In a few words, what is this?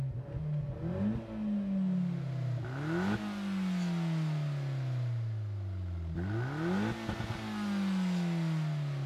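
car engine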